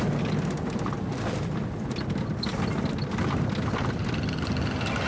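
Steady low rumble of a vehicle running, with a few faint knocks and clicks.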